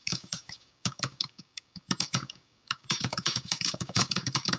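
Typing on a computer keyboard: scattered key clicks for the first couple of seconds, then a fast, dense run of keystrokes over the last two seconds.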